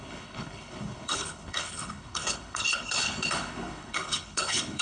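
Metal spoon scraping and knocking against the inside of a stainless steel pot as leek and mince filling is scraped out. The rapid run of about ten clinks starts about a second in.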